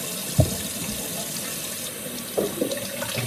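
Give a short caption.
Kitchen faucet running into a stainless steel sink as a halved bell pepper is rinsed under the stream, the water splashing off the pepper and the sink. A couple of short dull knocks.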